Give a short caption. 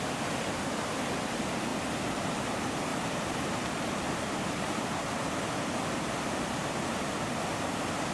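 A river swollen with floodwater rushing in a steady torrent over and through a broken concrete crossing and its culverts.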